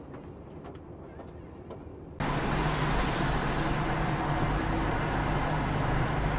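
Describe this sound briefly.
Car driving with steady road and engine noise.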